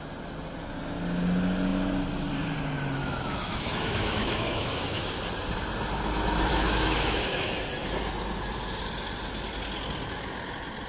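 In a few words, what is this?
truck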